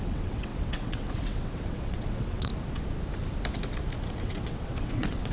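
Computer keyboard typing: irregular keystrokes as a command is entered at a command prompt, with a quick run of keys about three and a half seconds in.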